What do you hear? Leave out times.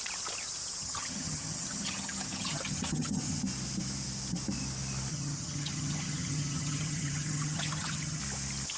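Hands splashing and groping in shallow muddy water, with sharp slaps and knocks now and then.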